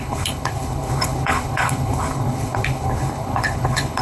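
A spoon clinking and scraping against a ceramic bowl as soybean paste (doenjang) is scraped out into a pot. It makes a series of irregular light clinks, the two loudest about one and a half seconds in.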